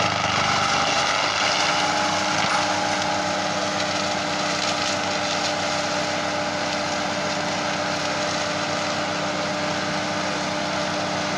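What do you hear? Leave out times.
Midiforst 225 forestry mulcher on a Valtra tractor running steadily with a constant hum, shredding grass and brush, the tractor engine under load.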